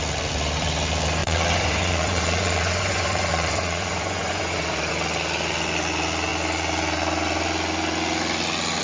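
Sonalika 750 tractor's diesel engine running steadily with a low, even note that eases off slightly about four seconds in.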